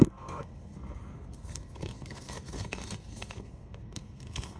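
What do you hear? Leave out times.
A bag of plastic name-tag holders being opened and rummaged through: crinkling and rustling handling noise.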